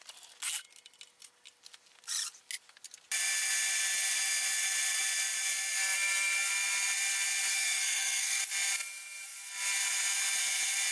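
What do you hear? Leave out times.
Milling machine running with a steady high-pitched whine while an end mill cuts a metal block held in a vise.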